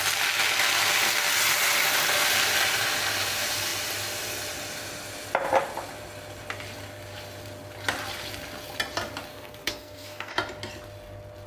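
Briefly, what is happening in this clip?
Water poured into a hot stainless steel pan of frying rice, black chana and potatoes.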